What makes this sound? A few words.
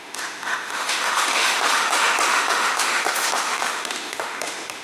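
applause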